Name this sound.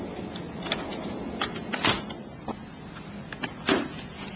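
chainsaw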